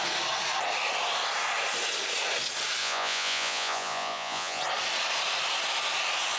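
Vacuum cleaner running steadily, its hose nozzle sucking up wood shavings and sawdust from drilled screw holes in pine boards. The rushing sound shifts up and down in pitch as the nozzle moves over the wood.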